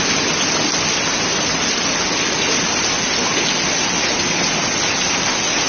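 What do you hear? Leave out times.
Torrential rain pouring steadily onto open ground and puddles.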